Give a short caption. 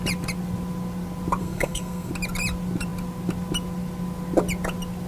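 Marker pen writing on a glass lightboard: a scattering of faint short squeaks and ticks as each stroke of the formula is drawn, over a steady low electrical hum.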